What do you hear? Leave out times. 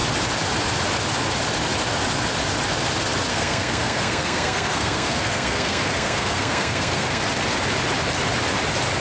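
Heavy rain falling steadily on puddled ground and pavement: an even, unbroken hiss of splashing drops.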